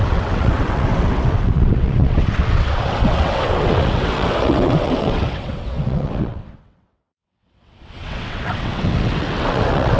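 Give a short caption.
Small waves washing up on a sandy beach, with wind buffeting the microphone.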